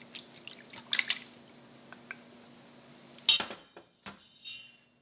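Red pepper pieces and a little of their liquid dropped into a pan of tomato sauce with a metal fork: faint wet drips and small clicks over a low steady hum, then a sharp metallic clink about three and a half seconds in, followed by a few soft knocks.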